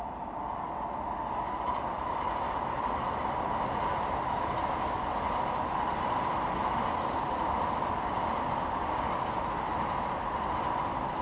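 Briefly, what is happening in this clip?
A 16-car Shinkansen bullet train running past on an elevated viaduct.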